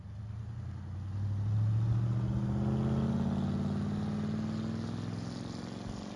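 A car accelerating past: its engine note rises and grows loud about one to three seconds in, then fades away as it drives off.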